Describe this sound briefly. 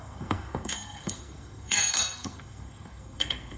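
Scattered metallic clinks and knocks of hand tools against a homemade cylinder pusher and the cylinder of a Yamaha RZ350 engine, as the pusher frees the cylinder from its seized piston.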